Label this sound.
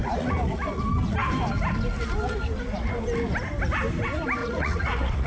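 dog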